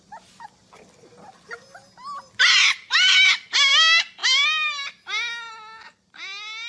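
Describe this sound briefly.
Husky puppies whining, rising into a run of about five short, high-pitched howling calls.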